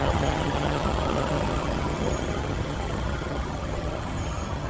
cologne, street café, traffic
café am roemerpark, sitting outside. traffic, laughter, café atmosphere inside/outside. recorded june 4, 2008. - project: "hasenbrot - a private sound diary"
Cologne, Germany